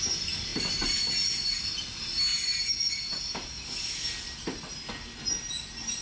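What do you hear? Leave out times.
Passenger coaches rolling slowly into the station as the train arrives and brakes, the wheels and brakes squealing in several high steady tones over a low rumble.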